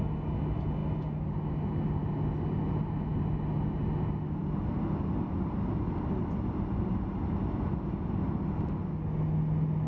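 Cabin noise of a Boeing 737-900ER taxiing, its CFM56 engines at low power: a steady rumble and hiss with a low drone that eases off in the middle and swells back strongly near the end.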